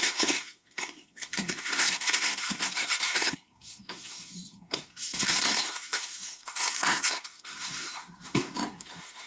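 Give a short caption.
Hand work on XPS foam sheet.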